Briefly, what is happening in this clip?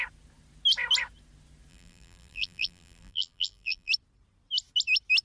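Rain quail calling: short, sharp, high notes, mostly in pairs, repeated over and over at an uneven pace. A faint low hum runs under the calls for two stretches.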